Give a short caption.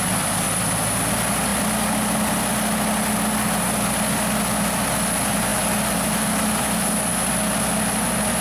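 Sakpattana KM-AMT corn combine harvester running steadily as it cuts standing corn: engine and harvesting machinery at a constant pitch.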